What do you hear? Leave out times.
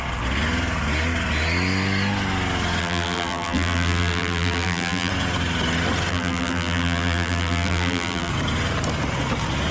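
Car engine running while driving.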